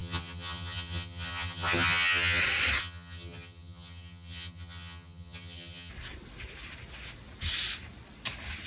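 Handling and sewing of chunky acrylic yarn crochet fabric: faint rubbing and small clicks. A louder rustle lasts about a second, a little over one and a half seconds in.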